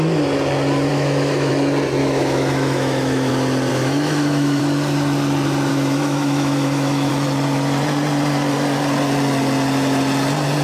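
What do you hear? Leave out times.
Lifted mud truck's engine, exhausting through a hood stack, held at high, nearly steady revs as it churns through a mud pit, with a few short steps up in pitch.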